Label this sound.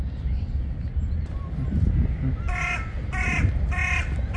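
crow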